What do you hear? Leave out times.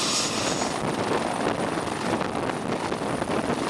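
Bell 412 helicopter running loud as it lifts off and hovers: turbine whine and rotor noise.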